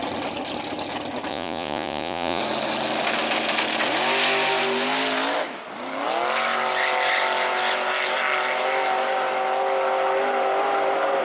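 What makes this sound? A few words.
race car engine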